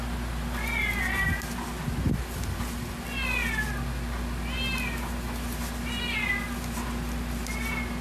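A cat mewing repeatedly, about five short, high-pitched, arching mews a second or so apart. A steady low hum runs underneath, and a sharp thump comes about two and a half seconds in.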